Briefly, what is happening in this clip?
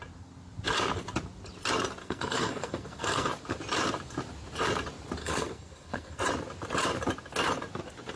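Tube golf ball picker pressed down onto golf balls, each ball clacking up through the one-way opening into the tube and against the balls already stored.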